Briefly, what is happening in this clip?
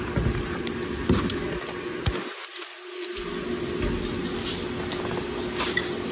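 Metal hand tools clinking and knocking against the steel canister and brass fittings of a Westwood F100-10 oil filter, in scattered sharp strikes with handling noise between them, over a steady hum.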